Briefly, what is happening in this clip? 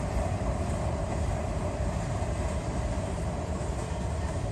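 Loaded freight cars rolling past: a steady rumble and rush of steel wheels on rail.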